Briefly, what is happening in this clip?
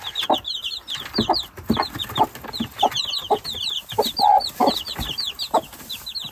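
Day-old chicks peeping continuously in rapid high cheeps, with their mother hen clucking in short low notes among them.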